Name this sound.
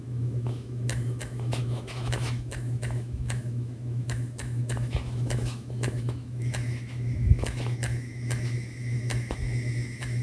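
phone typing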